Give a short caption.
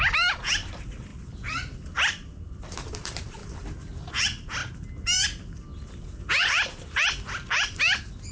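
Magpies calling from a tree.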